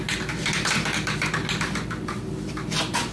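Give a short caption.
Aerosol can of white spray paint hissing in many short bursts as a light coat is sprayed onto the sides of a phone case.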